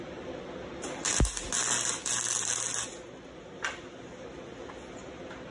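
Electric arc welding, tacking a steel chain link to a steel sheet. The arc strikes with a sharp crack about one and a half seconds in, then crackles and sputters for about a second and a half, with one short break, before stopping. A small click follows.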